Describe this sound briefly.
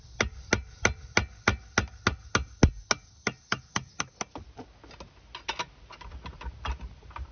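Hand tools and metal parts clicking and knocking while an old Johnson outboard's powerhead is taken apart.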